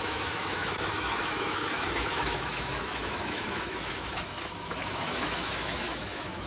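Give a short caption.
Lionel O gauge toy trains running on three-rail tinplate track: a steady whir and rumble of the locomotive motors and metal wheels rolling over the rails.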